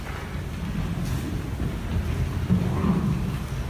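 Low, muffled rumbling and shuffling of people moving about at the altar, with one dull thump a little past the middle.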